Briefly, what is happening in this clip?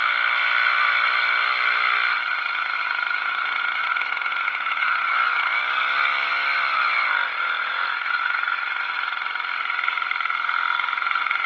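Small 80cc two-stroke engine of a motorized bicycle running while the bike is ridden.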